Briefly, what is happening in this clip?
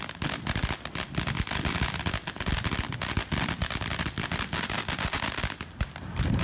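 Ground fireworks fountains hissing as they spray sparks, with a dense, continuous run of crackling pops.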